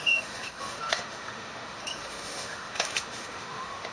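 Plastic storage case being handled over a craft table: scattered light clicks and taps about once a second.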